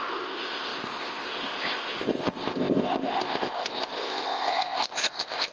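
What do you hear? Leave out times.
Steady outdoor background hiss.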